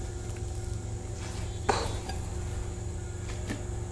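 A faint clink of kitchenware as pancakes are plated, one sharper click about one and a half seconds in, over a steady low hum.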